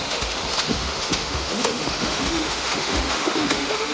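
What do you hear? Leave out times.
Pool water splashing and churning as a swimmer kicks and strokes front crawl through it.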